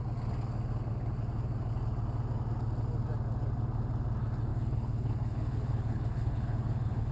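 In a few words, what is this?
truck engine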